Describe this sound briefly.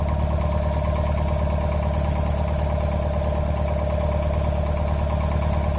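The four-cylinder Continental O-200 engine and propeller of a 1972 Cessna 150L running steadily at low power while taxiing, an even drone with no change in pitch.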